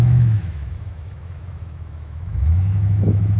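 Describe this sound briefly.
Plow truck's engine running with a steady low drone while the truck works with its V-plow.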